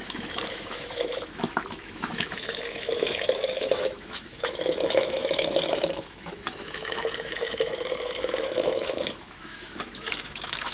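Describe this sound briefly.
Water poured from a kettle into glass jars and over metal jar lids and a funnel in a basin.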